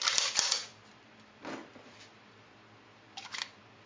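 Metallic clacks and rattles of an unloaded Skorpion vz.61 submachine gun as its action is worked by hand. A loud cluster of clacks comes in the first second, then lighter clicks about two seconds in and again near the end.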